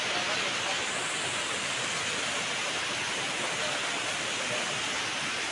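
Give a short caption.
Waterfall water rushing in a steady, loud hiss.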